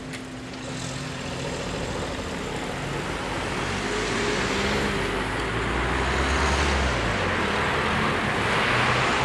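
Road traffic: cars driving past close by, their engine and tyre noise getting steadily louder as they come near.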